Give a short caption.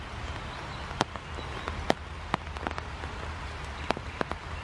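Steady rain.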